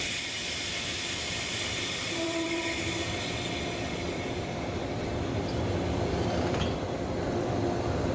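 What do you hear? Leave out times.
JR East 189 series electric multiple unit at a station platform, its onboard equipment humming steadily.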